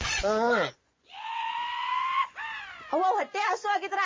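A short loud spoken burst, then after a brief gap a long, high-pitched shouted cry held for over a second and rising slightly in pitch, which trails off in falling slides before ordinary talk resumes.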